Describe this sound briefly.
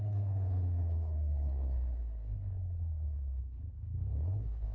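Toyota GR Yaris's turbocharged 1.6-litre three-cylinder engine revved repeatedly through an ARMS GT Titan T aftermarket titanium exhaust with the car standing still.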